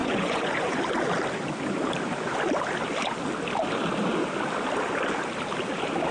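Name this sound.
waves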